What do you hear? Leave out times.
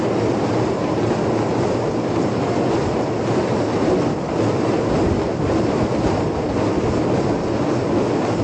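Thousands of hand drums played together, merging into a dense, continuous wash of drumming.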